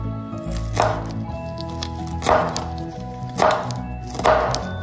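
Chef's knife chopping fresh parsley on a wooden cutting board: five sharp chops, about a second apart.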